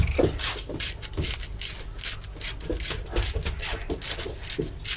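Hand-twisted spice grinder grinding garlic seasoning into a bowl: a steady run of quick ratcheting clicks, several a second.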